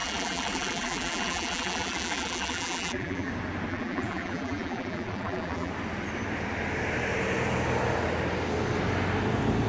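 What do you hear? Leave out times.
Cadillac Gage V100 armored car's engine running.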